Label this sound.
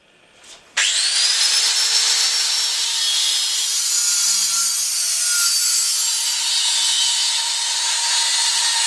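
angle grinder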